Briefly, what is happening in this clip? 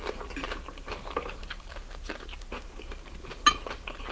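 A person chewing and crunching food.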